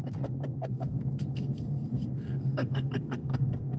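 Steady low hum of a car's road and engine noise inside the cabin while driving, with scattered faint clicks.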